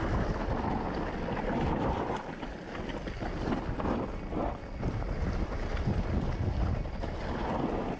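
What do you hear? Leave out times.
Mountain bike riding down a dry, rough trail: tyres on dirt and stones, and the bike clattering over bumps in many short knocks, with wind rumbling on the microphone.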